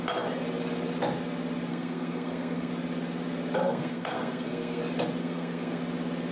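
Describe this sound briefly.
FOSS Infratec Nova grain analyzer working through a barley sample, taking subsamples for its protein and moisture reading. A steady hum runs underneath.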